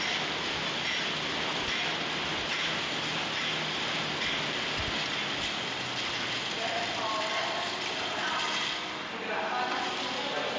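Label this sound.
exercise bike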